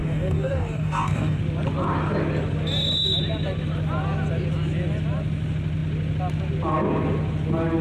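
A referee's whistle blown once, short and shrill, about two and a half seconds in: the loudest sound. About a second and a half before it comes a sharp crack of a volleyball being hit, all over spectator chatter and a steady low hum.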